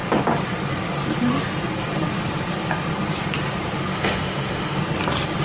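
Sauce-coated pollock skin being tossed and mixed in a wooden bowl with wooden chopsticks and a wooden spatula: a steady wet, sticky stirring sound, with a few light clicks of the wooden utensils against the bowl.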